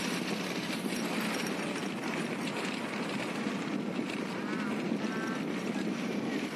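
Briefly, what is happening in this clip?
Motorcycle engine running under way with heavy wind noise on the microphone.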